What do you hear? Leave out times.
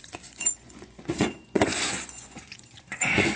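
Cardboard model kit boxes being handled and moved on a tabletop: a few short knocks and rustling as a box is picked up, slid and set down.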